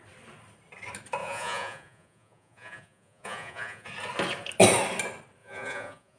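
Steel ladle scraping and clinking against a metal pot while stirring thick milk payasam, in several irregular bursts, the loudest about five seconds in.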